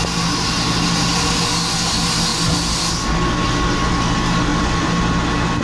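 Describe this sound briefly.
Commuter rail car toilet flushing.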